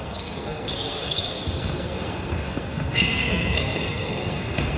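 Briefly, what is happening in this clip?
Sports shoes squeaking on a wooden hall floor: a few short, high squeaks.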